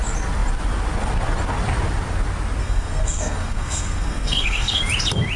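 Outdoor ambience: a steady low rumble, with small birds chirping a few times and a quick run of chirps near the middle.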